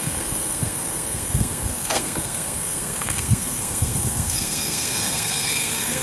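Steady high insect chirring, with low wind buffeting on the microphone and a few soft knocks in the first half.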